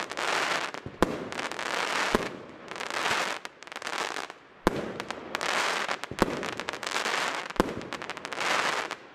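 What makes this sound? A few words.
firework battery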